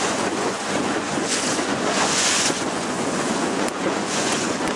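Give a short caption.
Small motor boat under way: the motor running under the rush of water along the hull and wind buffeting the microphone.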